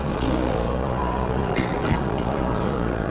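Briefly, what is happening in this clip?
Handling noise from a phone camera being carried and moved: a few scattered clicks and knocks over a steady low hum.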